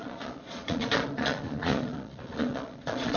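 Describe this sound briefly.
Sheet-metal S cleats being slid and pushed onto the edges of a galvanized rectangular duct.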